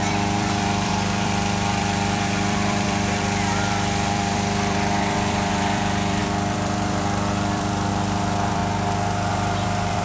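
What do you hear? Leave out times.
A small engine running steadily at constant speed, its pitch unchanging.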